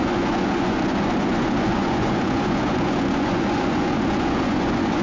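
1960 AJS 650 parallel-twin motorcycle engine running under way at a steady pitch, loud and constant.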